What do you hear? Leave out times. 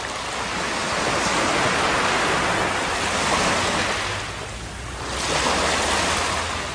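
Surf washing up a sandy beach.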